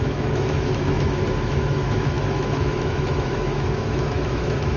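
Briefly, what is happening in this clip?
Steady low mechanical hum of commercial kitchen equipment, with a few faint steady tones over it, starting abruptly.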